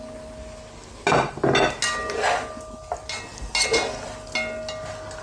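A plastic slotted spatula stirring pieces of lamb into onions and carrots in a large aluminium pot. It knocks and scrapes against the pot, about half a dozen times, the loudest about one and a half seconds in, and the pot rings briefly after each knock. The food sizzles faintly underneath.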